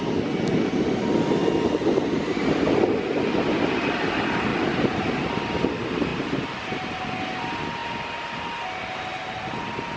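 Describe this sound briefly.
Twin-engine jet airliner at takeoff thrust, heard from behind as it begins its takeoff roll.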